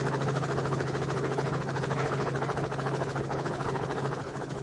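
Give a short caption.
Heavy engines running steadily with a constant low drone and no distinct impacts.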